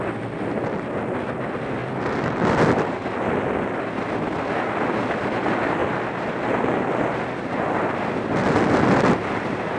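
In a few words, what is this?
motorcycle wind noise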